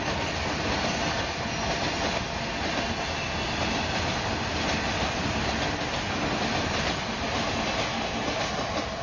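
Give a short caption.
A freight train's covered wagons rolling past, their wheels rumbling and clacking on the rails.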